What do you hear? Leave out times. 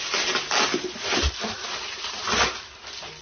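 Plastic bubble-wrap packaging rustling and crinkling as an eyeshadow palette is pulled out of it, in a few short crackles.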